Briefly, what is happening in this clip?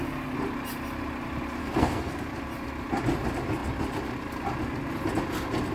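Garbage truck's engine running, with scattered clanks and knocks.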